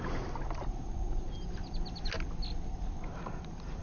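Low, steady noise of a fishing kayak under way on calm water. A quick run of faint ticks leads into one sharp click about two seconds in.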